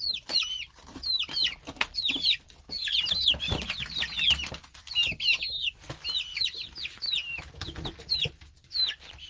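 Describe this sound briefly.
A group of young chicks peeping busily, many short, high peeps overlapping, mixed with short clicks and rustles.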